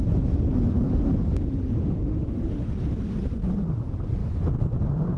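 Strong wind buffeting a camera microphone that has only a foam cover, giving a loud, steady low rumble.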